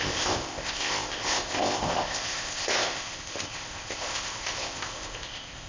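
Scattered rustling and light knocks of someone handling parts off to the side, with one sharper knock a little over two and a half seconds in.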